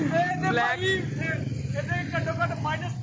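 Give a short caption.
Men's voices talking over the steady low hum of a car engine idling.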